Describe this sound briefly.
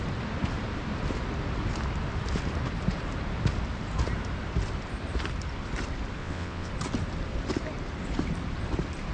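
Footsteps on a stone and gravel trail, an irregular run of short scuffs and clicks over a steady low rumble.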